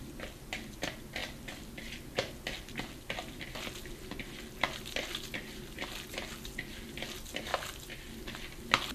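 Hands kneading raw ground beef mixed with egg and chopped onion in a glass bowl: rapid wet squelches and sticky clicks that stop about eight and a half seconds in, the last one the loudest.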